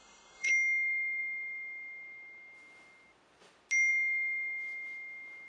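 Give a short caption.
Phone notification chime.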